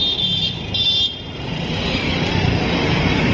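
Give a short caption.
Road traffic.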